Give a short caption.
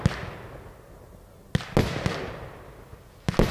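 Zena Mayhem consumer firework cake firing.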